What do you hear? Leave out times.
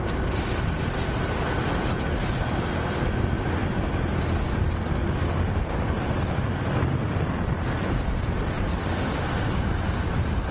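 Wind rushing over the microphone of a camera on a moving motorcycle, with the bike's engine and tyre noise running steadily underneath.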